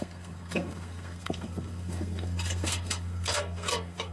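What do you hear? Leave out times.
Scattered metal clicks and knocks of a wrench and bolts on a reaper's steel mounting frame as it is fitted to a walking tractor.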